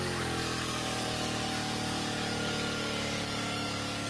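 Old sedan's engine revving hard while its rear wheel spins in mud and the car stays stuck. The revs are high at first, drop about half a second in and hold steady, then start climbing again at the very end.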